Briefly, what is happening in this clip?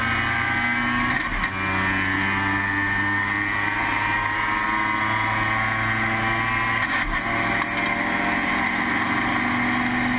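Race car engine heard from inside the car, running hard at racing speed, most likely the Mazda RX-7 rotary of the IT7 class.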